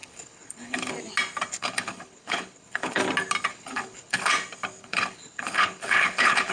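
Black plastic threaded base of a blender jar being turned onto the jar by hand: irregular clicks, rubbing and scraping of the plastic threads, the sharpest click about four and a half seconds in.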